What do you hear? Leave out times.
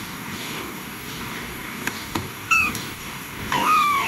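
Young kitten, about six weeks old, meowing.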